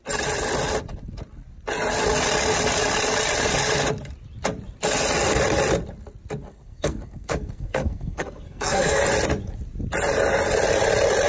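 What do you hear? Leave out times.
Cordless drill spinning a large hole saw through a boat deck, the saw teeth grinding and rasping as they cut.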